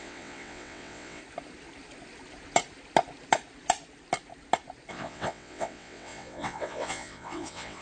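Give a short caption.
Knife chopping on a cutting board.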